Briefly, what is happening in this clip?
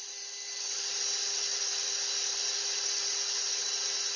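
Motorized bicycle engine running steadily at about 1700 RPM, driving a stepper-motor generator that powers the lights and horn.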